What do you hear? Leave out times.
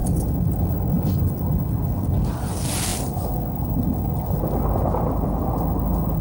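Steady low rumble of a car's cabin while it rolls slowly along a wet road.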